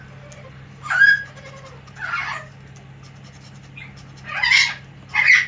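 Pet parrot squawking in short, separate calls, a few scattered at first, then coming faster and louder over the last two seconds.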